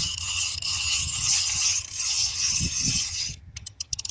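Spinning reel being cranked to reel in a hooked perch. The cranking stops suddenly about three and a half seconds in, followed by a few short clicks.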